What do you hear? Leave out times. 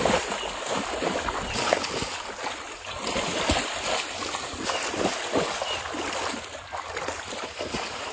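Shallow water splashing and sloshing continuously as two people wade quickly through it, kicking up spray.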